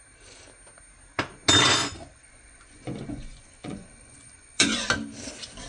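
Metal spoon stirring salt into rice, vegetables and water in a pressure cooker, clinking against the pot a few times, loudest about one and a half seconds in and again about four and a half seconds in.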